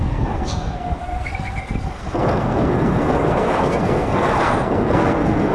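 Electric go-kart running at speed, heard from an onboard camera: a heavy rumble of wind and tyres on the track. When the rumble eases about half a second in, the electric motor's faint steady whine shows through.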